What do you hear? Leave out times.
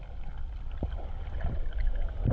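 Underwater sound picked up through a GoPro's waterproof housing: a muffled low rumble of the sea with scattered sharp clicks.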